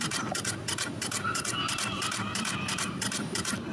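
Camera shutter clicking in a rapid burst, about five sharp clicks a second, stopping about a second before the end.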